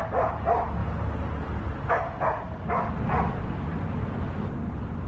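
A dog barking in two short runs, three barks and then four, about three a second, over a steady low rumble.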